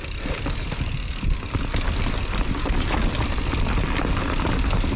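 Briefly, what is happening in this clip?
Mountain bike descending a rough trail, heard from an action camera mounted on the rider or bike: a steady rumble of tyres on dirt with frequent sharp knocks and rattles from the bike over roots and rocks.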